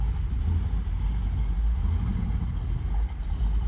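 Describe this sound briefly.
Engines of performance catamaran powerboats running at low speed: a loud, deep, steady engine sound.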